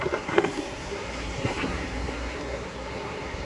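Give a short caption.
Street traffic noise.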